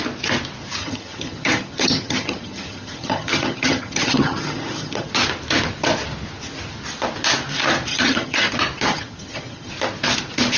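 A tarot deck being shuffled by hand: quick, irregular soft clicks of cards sliding and tapping against each other, several a second.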